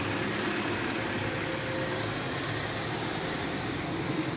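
Double-decker bus engine running steadily as the bus drives past close by and pulls away.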